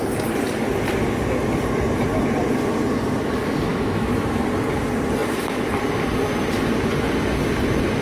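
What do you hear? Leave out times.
Steady low rumbling background noise of an airport terminal, with faint voices mixed in.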